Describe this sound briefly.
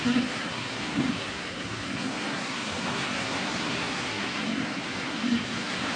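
Steady rushing outdoor noise of wind and water along an open beach at low tide.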